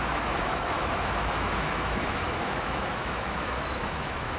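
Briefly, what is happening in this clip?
Outdoor night ambience.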